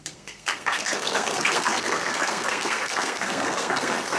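Audience applauding, starting under a second in and keeping up steadily.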